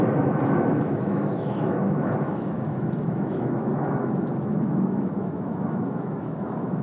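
Steady low rumble of distant engine noise, slowly fading.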